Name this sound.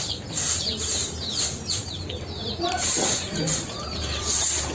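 chewing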